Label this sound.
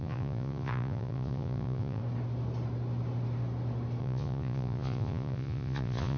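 laundry machine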